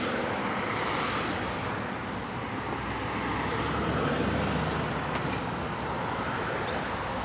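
Steady road traffic noise from a city street, swelling slightly around the middle.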